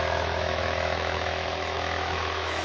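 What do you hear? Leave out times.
Corded electric jigsaw running steadily as it saws through a refrigerator's metal cabinet and foam insulation. Its motor note shifts a few times as the load changes during the cut.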